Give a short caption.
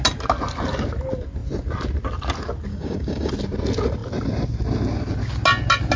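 Metal ladle stirring in a metal cooking pot, with scattered clinks and knocks of metal kitchenware.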